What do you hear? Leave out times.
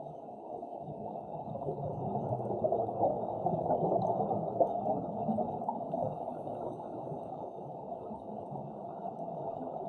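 Underwater bubbling and gurgling of scuba divers' exhaled breath from their regulators, heard muffled through the camera's waterproof housing. It rises and falls in slow swells.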